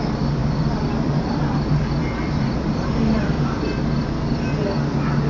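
Night insects chirping in an even rhythm, a few high chirps a second, over a low steady hum.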